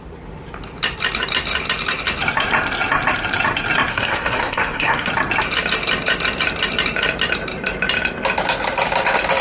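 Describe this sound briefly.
Marbles rolling and clattering down grooved wooden marble-run slopes: a dense, rapid clicking of marbles against the wood and against each other. The clicking comes in several runs.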